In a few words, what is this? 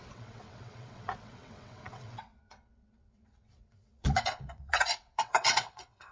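dishes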